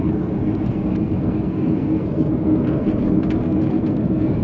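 Airbus A330 cabin noise while taxiing: a steady engine and airframe hum with a constant low drone tone running through it.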